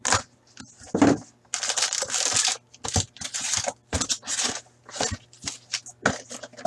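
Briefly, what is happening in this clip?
A paper wrapper being torn open and crinkled by hand in several stretches of rustling and ripping. A few sharp knocks come between them.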